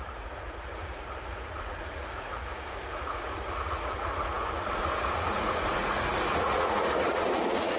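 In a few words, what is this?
train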